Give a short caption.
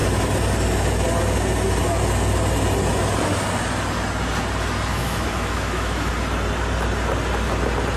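Refrigeration condensing unit running: a steady hum from the hermetic compressor under the whir of the condenser fan.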